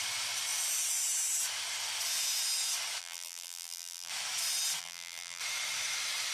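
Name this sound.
angle grinder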